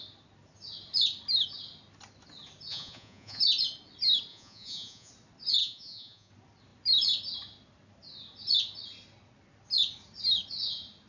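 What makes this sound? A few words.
white-eye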